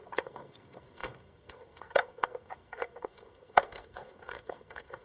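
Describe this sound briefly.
Hand ratchet clicking in quick runs as bolts on a plastic upper timing cover are snugged down, with a few sharper knocks of the tool against metal.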